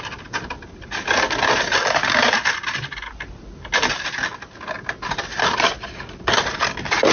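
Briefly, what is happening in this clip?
Paper rustling and crackling in irregular bursts as a scored sheet is folded and creased by hand into a small box.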